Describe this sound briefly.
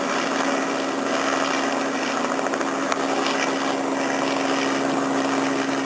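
Robinson R44 helicopter coming in to land.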